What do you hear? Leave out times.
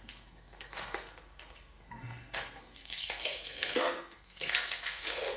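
Plastic packaging rustling and crinkling, with light clicks and knocks as a clear plastic drive enclosure is unpacked and handled.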